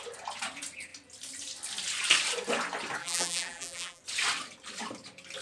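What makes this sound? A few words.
pouring water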